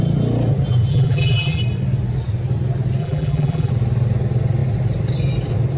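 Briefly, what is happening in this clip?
Busy street ambience: a steady low rumble of traffic with indistinct voices, and now and then the short ringing clink of steel spoons and plates being handled.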